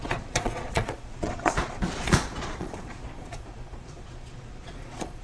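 Patterned cardstock paper being handled and lined up on a paper trimmer: light rustles, taps and clicks, busier in the first half.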